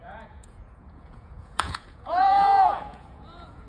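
A baseball bat hitting a pitched ball about two seconds in, one sharp crack. A loud shout follows straight after and is the loudest sound.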